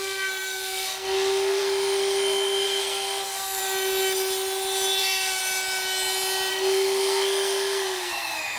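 Router with a chamfer bit, mounted under a bench top, running with a steady high whine that gets louder while the bit cuts the edge of a plywood push stick. About seven and a half seconds in it is switched off and the whine falls in pitch as the motor winds down.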